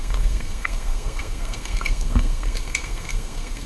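Pool water lapping at a camera sitting at the water's surface: small scattered clicks and ticks over a steady low rumble.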